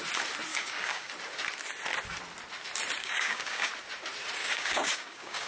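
Thin paper pages rustling and crinkling as a Bible is leafed through to find a passage in Matthew chapter 12, with irregular crackles and a few louder page flips about two and four and a half seconds in.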